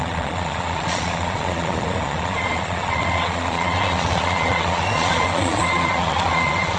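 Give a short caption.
Concrete mixer truck's engine running steadily during the pour.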